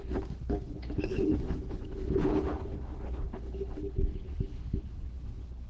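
Handling noise at a desk: scattered light clicks, taps and a brief rustle, with one sharp knock about four seconds in, over a steady low hum.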